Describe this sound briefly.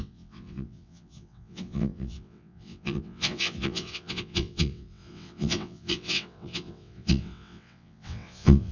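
Plastic refrigerator shelf supports and interior panels knocking and clicking as they are fitted back in place, mixed with a DeWalt cordless driver running in short spells to drive the screws home.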